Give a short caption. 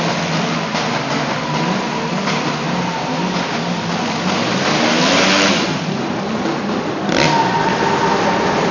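Drift-car and motorcycle engines revving up and down again and again.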